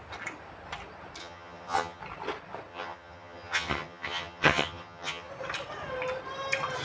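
Close-up eating sounds: fingers mixing and squishing rice and pork curry on a ceramic plate, with chewing and lip smacks and several sharp clicks of fingers against the plate, the loudest about four and a half seconds in.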